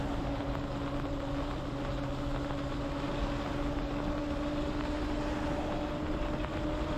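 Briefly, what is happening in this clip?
Lyric Graffiti e-bike's electric motor whining steadily at speed.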